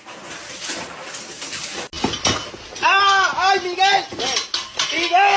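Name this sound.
cat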